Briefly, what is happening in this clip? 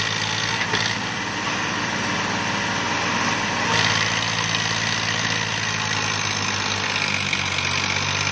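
Diesel tractor engines running.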